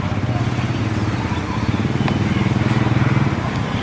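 A small engine idling: a low, steady, rapidly pulsing rumble that grows louder about halfway through.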